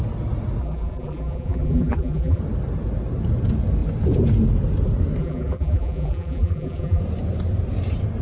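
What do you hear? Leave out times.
Steady low rumble of a car driving, heard from inside the cabin: engine and tyre noise, with a few brief hisses and clicks.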